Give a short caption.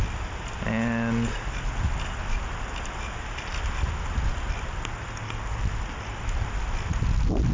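Uneven low rumble of wind on the microphone outdoors, with no clear buzz from the tiny pager motors of the solar vibrobots.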